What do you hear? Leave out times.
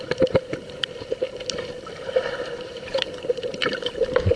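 Underwater sound through a submerged camera: a steady, muffled wash of sea water with many small clicks and crackles scattered throughout.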